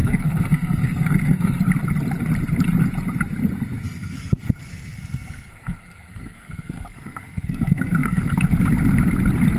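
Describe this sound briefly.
Scuba diver breathing through a regulator underwater.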